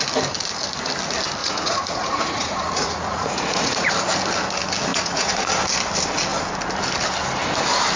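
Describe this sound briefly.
Coarse salt and sugar cure mix pattering as it is sprinkled from a stainless steel bowl onto a salmon fillet in a stainless steel pan: a steady hiss of many small ticks.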